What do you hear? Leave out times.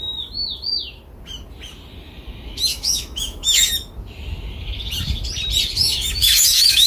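Several small songbirds chirping and calling.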